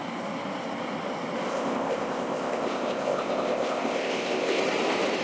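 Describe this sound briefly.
Passenger train crossing a long steel girder railway bridge.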